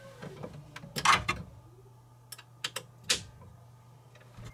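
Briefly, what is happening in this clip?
Small clicks and taps of hands handling parts inside a 3D printer's chamber.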